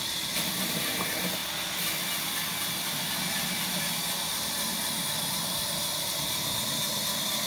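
Large sawmill band saw running steadily, its blade giving a loud, even, high-pitched whirr, with one sharp knock right at the start.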